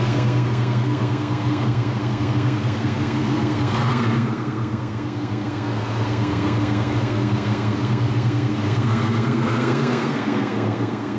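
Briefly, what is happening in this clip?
1969 Oldsmobile 88's V8 engine running at idle.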